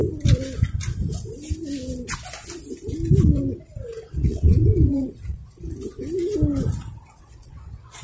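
Domestic pigeons cooing nearby in a series of short, wavering, rolling coos that fade out near the end.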